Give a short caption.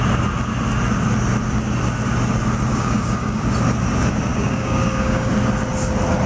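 Running noise inside the cabin of an N700-series Shinkansen at speed: a steady rumble and rush of wheels and air with an even hum.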